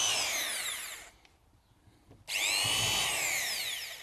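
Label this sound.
electric drill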